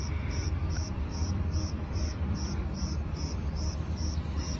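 A cricket chirping steadily, a high chirp repeated about two and a half times a second, over a low steady rumble.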